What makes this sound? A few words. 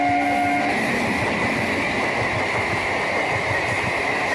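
train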